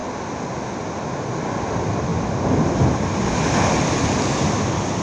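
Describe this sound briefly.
Sea waves washing against jetty rocks.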